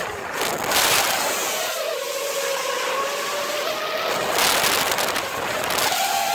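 Small multirotor drone's motors and propellers whining in flight, the pitch dropping about two seconds in and climbing again near the end as the throttle changes. Heavy wind noise rushes over the phone's microphone taped to the drone and swells twice.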